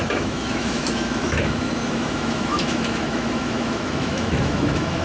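Inside a MAZ 203.065 city bus: a steady engine hum and road noise, with three short knocks or rattles from the body, the loudest about one and a half seconds in.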